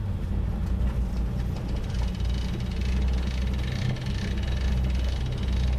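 Boat engine idling steadily as the boat sits on its trailer at the ramp.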